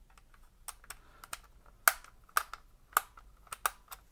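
Small, sharp plastic clicks and ticks at irregular intervals from the screws and battery cover of a Propel battle-drone remote controller being worked open by hand.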